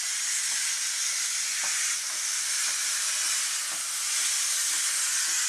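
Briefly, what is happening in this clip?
Saddle tank steam locomotive National Coal Board No. 49 hissing steam as it moves slowly past, the hiss growing steadily louder as it comes near. A few faint knocks sound through the hiss.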